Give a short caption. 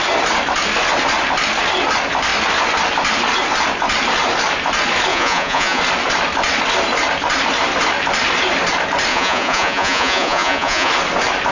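Double-width power loom weaving Harris tweed, running at full speed with a steady, rapid mechanical clatter.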